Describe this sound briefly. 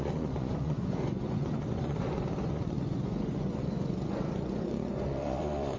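Motorcycle engine running at a steady cruising pace under a constant rush of wind and road noise.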